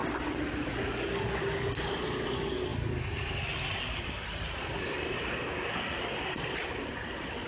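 Steady rushing hum of distant street traffic, with a few sharp clicks: one at the start, one about one and a half seconds in, and one near the end.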